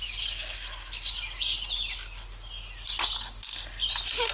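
Birds chirping in the background. About three seconds in come several sharp clicks and paper rustles as the scissors and the cut paper are handled; the loudest click is a little later.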